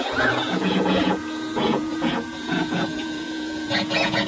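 CNC router's stepper motors whining through about six short moves, each rising and falling in pitch, as the spindle is jogged into position; a steady hum runs underneath.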